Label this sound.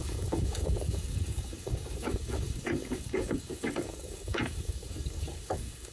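hand handling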